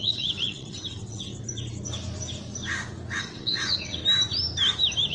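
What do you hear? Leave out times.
Oriental magpie-robins calling.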